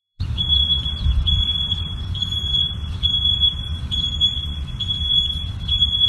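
A school bus's loud backup alarm beeping in reverse: one high, single-pitched beep about once a second, eight times, starting about half a second in. A low rumble runs underneath.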